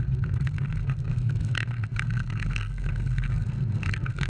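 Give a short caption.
Wind buffeting a bike-mounted camera's microphone, over the rattle and ticking of road bicycles riding in a pack.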